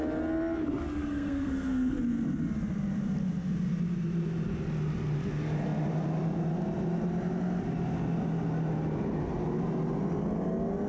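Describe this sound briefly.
2013 Kawasaki superbike's inline-four engine at racing speed, heard onboard: the engine note climbs and falls several times as the rider accelerates and brakes through the corners.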